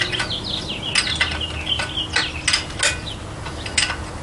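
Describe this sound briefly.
Hand ratchet wrench clicking in irregular short runs, with sharp metallic clicks, as the manifold nuts on an engine block are turned off.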